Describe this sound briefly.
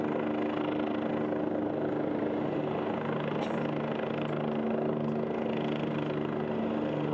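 Helicopter landing: steady rotor beat and engine hum as it descends and hovers over a rooftop helipad.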